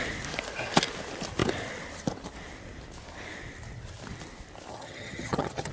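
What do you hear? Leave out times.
Rustling and scattered sharp knocks from handling a mountain goat carcass and moving about on rocky tundra, over a steady noisy outdoor background.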